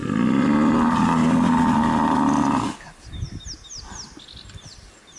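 African buffalo bellowing in distress while pinned down and being killed by lions: one long, loud low call of about three seconds that cuts off suddenly.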